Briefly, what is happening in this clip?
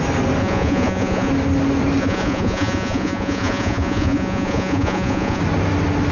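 Volksbus 17-230 EOD bus's MWM 6.12 TCE six-cylinder turbo-diesel running under way, with ZF 6AS automated gearbox.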